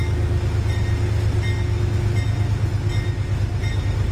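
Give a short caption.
Commuter train approaching and pulling in alongside the platform: a steady low rumble throughout, swelling loudest a little past the two-thirds mark. A thin high whine rises as the train comes alongside.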